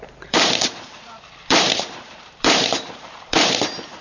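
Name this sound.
rifle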